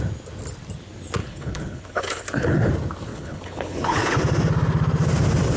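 Clicks and light rattling as a motor scooter is handled, then about four seconds in its small engine starts and runs steadily with an even, rapid pulse.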